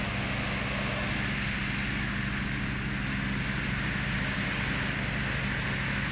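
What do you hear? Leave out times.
Automatic tunnel car wash spraying a car with high-pressure water: a steady hiss of spray over a low, even machine hum.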